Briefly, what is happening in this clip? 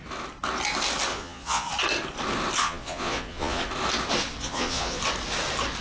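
Close-miked chewing and wet mouth smacks of a man eating a soft vegetable stir fry of zucchini, squash and oyster mushrooms, with sharp clicks of a fork against the plate.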